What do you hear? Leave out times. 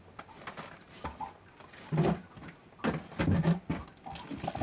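Packaged items in plastic wrappers rustling and knocking against a corrugated cardboard box as they are fitted into it by hand.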